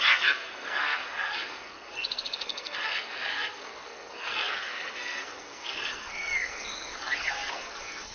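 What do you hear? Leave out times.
Forest ambience.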